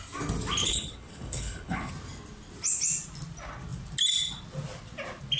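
Peach-faced lovebirds giving a series of short, shrill, high chirps and squawks, several in a row. The loudest call comes a little past three and a half seconds in.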